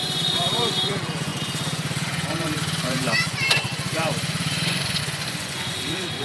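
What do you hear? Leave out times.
An engine running steadily close by, with faint voices in the background.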